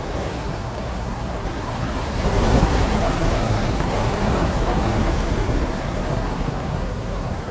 Wavre, Belgique - Wind !!
A terrible terrible wind, blowing into the arbours.